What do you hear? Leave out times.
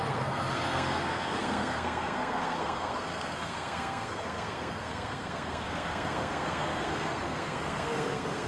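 Road traffic with motorcycles and cars passing. The engine and tyre noise runs on steadily and swells and fades as vehicles go by.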